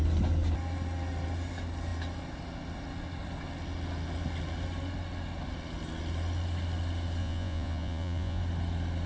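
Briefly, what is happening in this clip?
Caterpillar 140M motor grader's diesel engine running steadily as it works a rocky road.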